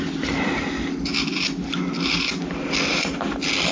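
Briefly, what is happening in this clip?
Carving knife slicing thin shavings off a wooden figure by hand.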